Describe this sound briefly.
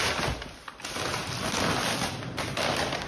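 Packing paper and plastic sheeting rustling and crinkling as they are handled and stuffed into a large cardboard shipping box, with a few knocks against the cardboard and short pauses.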